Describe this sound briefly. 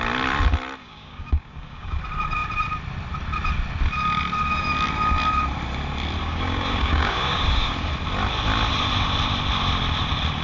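Motocross bike engine at race pace, revving up and down as the throttle is worked around the track.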